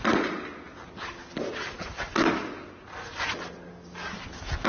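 A soft training ball struck by a cricket bat three times, about two and a half seconds apart: deadened forward defensive blocks. Softer knocks come between the strikes, and each sharp knock echoes briefly off the hall.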